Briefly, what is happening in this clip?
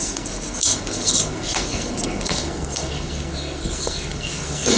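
Metal parts of an old kerosene lamp clinking and tapping as they are handled and scrubbed with a small brush.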